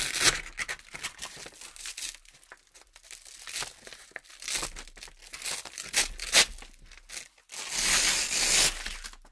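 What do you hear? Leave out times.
Velcro hook-and-loop strips being peeled off a Velcro-covered board.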